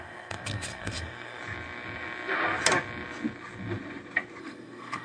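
Old Philco AM car radio being tuned across the dial on the bench: faint hiss and hum from its speaker with several steady whistling tones, and light clicks from the knob and push buttons.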